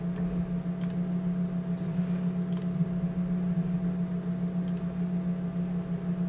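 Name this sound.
computer clicks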